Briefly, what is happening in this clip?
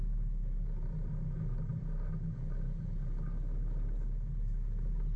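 Sport-fishing boat's engines running under way, a loud, steady low drone.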